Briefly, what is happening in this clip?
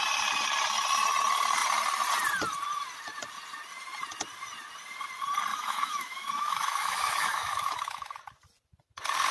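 Small handheld electric chainsaw running and cutting into a tree trunk, its motor whine dipping and rising in pitch as the chain bites into the wood.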